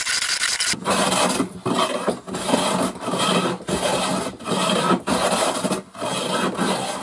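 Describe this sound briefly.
Metal hand plane taking rapid, repeated cutting strokes along a rough wooden beam, a run of rasping shavings.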